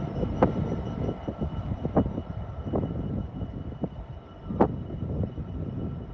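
Freight train's hopper wagons rolling past on the rails: a steady heavy rumble of wheels on track with several sharp irregular clanks, the loudest about four and a half seconds in.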